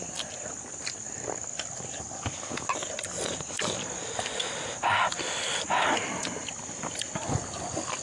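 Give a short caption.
Close-miked eating sounds: chewing, smacking and short clicks.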